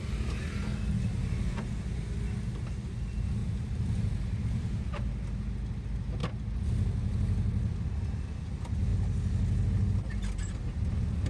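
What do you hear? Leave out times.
Steady low rumble of a VW Kombi's engine and road noise, heard from inside the cab while driving in city traffic.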